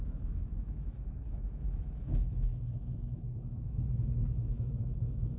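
Car driving at road speed, heard from inside the cabin: a steady low rumble of tyres and engine, with a brief thump about two seconds in.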